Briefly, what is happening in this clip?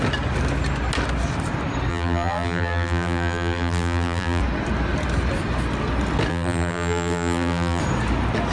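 Street traffic rumbling steadily, with voices in the background and a few sharp knocks from spray cans and metal lids being handled and set down on the painting table.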